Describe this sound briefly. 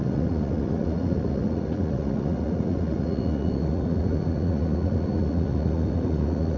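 Steady cabin noise of an Embraer ERJ-145 regional jet, its rear-mounted Rolls-Royce AE 3007 turbofans running with a deep hum and faint high whining tones.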